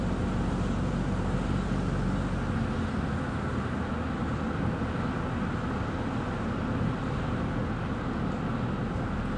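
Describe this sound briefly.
A car driving along the road: steady engine and tyre noise.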